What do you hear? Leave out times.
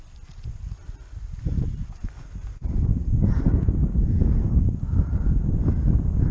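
Wind buffeting the microphone of a bicycle-mounted camera, with the rumble of tyres rolling over a rough dirt trail, rising and falling as the bike moves.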